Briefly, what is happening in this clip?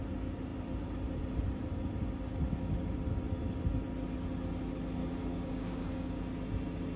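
Volvo FE 320 lorry's diesel engine running at a steady speed to drive the hydraulics of its Hiab loader crane as it lowers a bulk bag.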